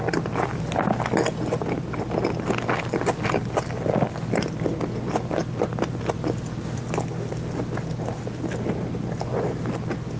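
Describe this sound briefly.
Close-miked chewing of seared bonito tataki with its raw onion and green onion garnish: wet mouth clicks and crunching.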